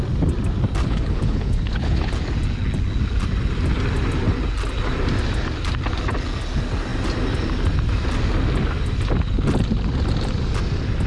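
Mountain bike descending a dirt trail at speed: a steady rush of wind buffeting the action camera's microphone with the rumble of tyres on dirt, and many sharp clicks and knocks from the bike rattling over the ground.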